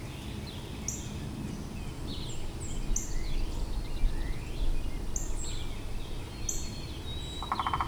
Soundscapes > Nature
Woodpecker in my backyard pecking away at a maple tree.
Birds, Nature, Backyard, Woodpecker, Environment, Peaceful, Forest